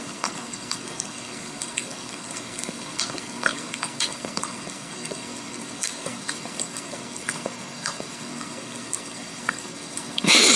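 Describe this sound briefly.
Yorkshire terrier licking and chewing peanut butter off a fingertip: faint, quick wet smacks and clicks scattered irregularly.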